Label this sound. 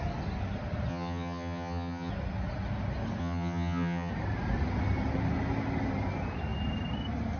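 pipe locator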